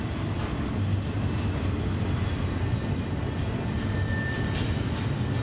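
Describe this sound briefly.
Double-stack intermodal well cars rolling past at speed: a steady deep rumble of steel wheels on rail with the clickety-clack of wheels over rail joints.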